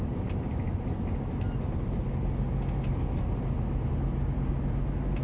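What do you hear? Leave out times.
Truck engine and road noise heard from inside the cab while driving at speed.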